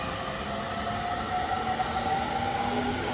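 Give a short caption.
E231-series electric commuter train with renewed traction equipment accelerating away from the platform: the traction inverter and motors whine in several tones that rise steadily in pitch, over the running noise of wheels on rail.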